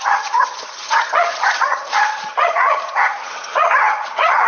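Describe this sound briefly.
Several Karelian-Finnish laikas (Finnish spitz) barking in rapid, repeated volleys with short gaps, baying at a tree: the hunting dogs' signal that a marten is up in it.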